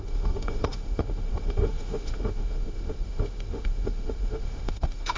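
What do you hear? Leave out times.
Close-miked biting and chewing of a block of wet chalk coated in crushed cookies and cream paste: dense, irregular crunches and crackles over a steady low hum.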